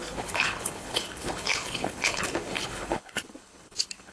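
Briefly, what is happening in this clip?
Close-up eating sounds of a person chewing chicken curry and biryani.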